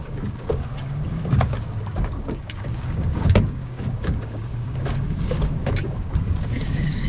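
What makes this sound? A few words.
fishing reel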